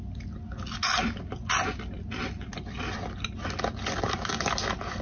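Biting into and chewing a crunchy egg-and-lentil protein crisp: two loud crunches about a half and one and a half seconds in, then a run of quicker, quieter crunches as the crisp is chewed.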